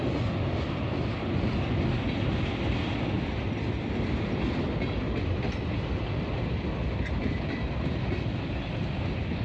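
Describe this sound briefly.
Freight cars rolling past at close range: a steady, loud rumble of steel wheels on rail with clickety-clack from the wheels crossing rail joints.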